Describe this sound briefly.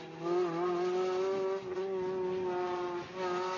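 Renault Clio race cars' four-cylinder engines revving hard and dropping repeatedly as they are driven through a slalom, the pitch rising and falling with each gear and turn.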